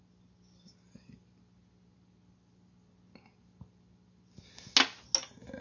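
Hands handling glass light bulbs and a plastic blister pack. There are a few faint clicks at first, then in the last second a run of sharp clinks and rustling as the packaged bulb is picked up, over a faint low hum.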